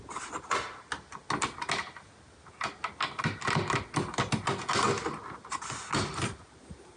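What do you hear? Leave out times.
Plastic buttons on a Honeywell Magic Stat wall thermostat being pressed and tapped.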